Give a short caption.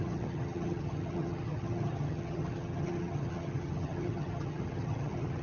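Tractor running under load as it tows a Massey Ferguson 1842S small square baler through wheat straw: a steady heavy engine drone with a faint regular beat from the baler working.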